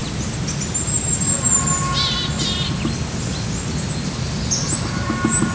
Wigierski Park Narodowy, Piertanie, Krasnopol, Polen - Piertanie, Wigierski Park Narodowy, Suwałki - woodpecker near a clearing
Piertanie, Wigierski Park Narodowy, Suwałki - woodpecker near a clearing. Forest ambience, birds and crickets. [I used Olympus LS-11 for recording]